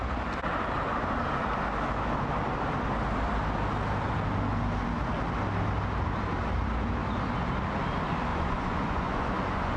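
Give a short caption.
Steady urban street noise with a historic tram rumbling along its tracks as it slowly approaches, cars running in the background.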